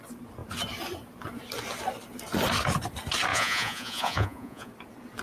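Paper rustling and sliding as an art journal and its loose pages are shifted and handled on a tabletop, loudest between about two and a half and four seconds in, ending with a short tap.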